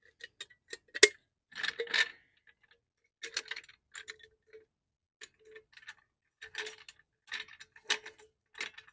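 Car jack and its metal handle clicking and clinking irregularly as it is worked by hand, several of the clinks with a short ringing note, one sharp click louder than the rest about a second in.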